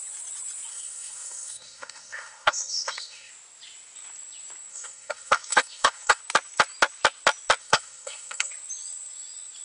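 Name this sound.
cleaver chopping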